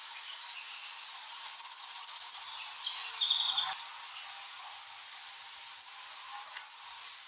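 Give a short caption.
Black-capped chickadees calling.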